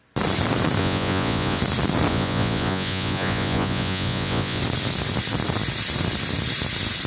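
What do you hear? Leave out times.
Aluminium stovetop pressure cooker whistling.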